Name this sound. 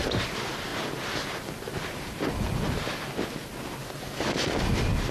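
bed sheets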